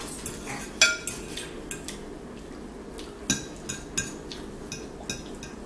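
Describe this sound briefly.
Metal forks clinking and scraping against plates while people eat.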